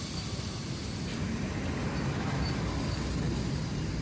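Air hissing out of a Hero XPulse 200 4V's front tyre valve with the core removed, the hiss fading in the first second or two as the tyre goes down. A steady low rumble runs underneath.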